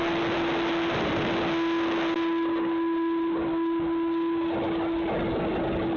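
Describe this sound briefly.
Brushless electric motor and propeller of an E-flite Pitts S-1S 850 mm RC plane on a 4S battery, heard from a camera on the plane.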